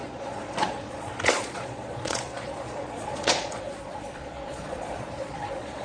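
Glossy slime squished and folded under fingers, with a few sharp wet pops and clicks as the trapped air bubbles burst, the loudest about one and a half and three and a half seconds in.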